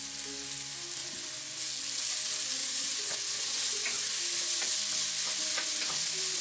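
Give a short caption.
Diced onion, carrot and celery root with starch sizzling as they fry in oil in a pot, stirred with a wooden spoon.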